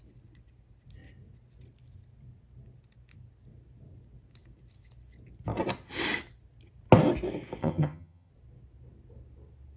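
Small spring pliers worked against the plastic landing-gear leg of a DJI Mavic Air 2 drone. Two short scrapes come about five and a half seconds in, then a sharp click with more scraping after it. Faint handling noise fills the rest.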